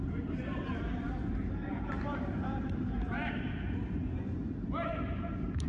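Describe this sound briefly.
Players shouting and calling to each other across an indoor turf soccer field, echoing in the hall, over a steady low background rumble. Now and then a sharp thud of the ball being kicked.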